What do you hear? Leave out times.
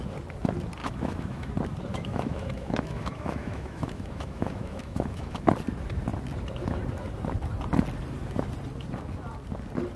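Footsteps on a brick-paved path, a steady run of sharp taps.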